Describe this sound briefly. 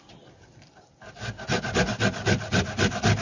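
Onions being grated on a stainless-steel box grater.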